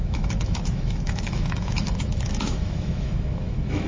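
Quick keystrokes on a computer keyboard as a login email and password are typed, stopping about two and a half seconds in, with one more click near the end, over a steady low hum.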